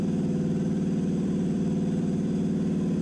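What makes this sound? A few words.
car engine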